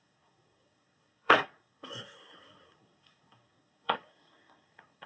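A small toy batted along a tile floor and under a door: a sharp knock about one and a half seconds in, followed by a short noisy slide, then a few light clicks and another sharp knock around four seconds in.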